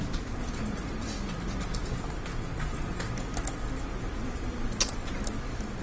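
Computer keyboard keystrokes and clicks, sparse and light, with a few sharper clicks in the second half.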